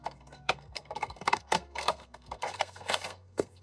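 Clear rigid plastic case clicking and scraping as a hard-cover A5 binder is slid out of it and handled: a quick, irregular run of taps and rubs.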